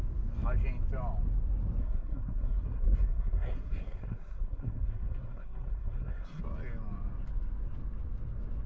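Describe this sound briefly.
Steady low road and engine rumble inside a moving car's cabin.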